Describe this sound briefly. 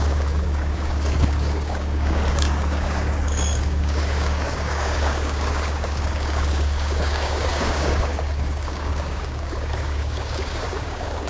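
Small waves lapping and washing against a rocky seawall, swelling and fading, over a steady low hum.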